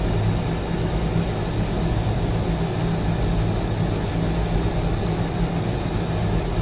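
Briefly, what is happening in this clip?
Steady low hum and rumble.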